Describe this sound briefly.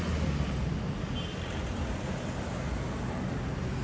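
Busy city road traffic: engines of cars, vans and buses running in slow, queuing traffic.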